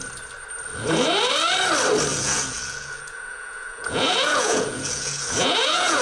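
Zero SR/F electric motorcycle's drive motor whining up and dying away as the throttle is opened and released three times, the rear wheel spinning free on a paddock stand; each surge rises and falls in pitch. Under it runs a steady high whine, which the owner takes for the motor controller at work.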